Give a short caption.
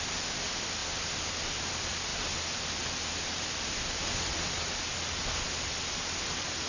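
Steady rush of airflow over an externally mounted microphone in cruise flight, with the low drone of a single-engine light aircraft's piston engine and propeller underneath.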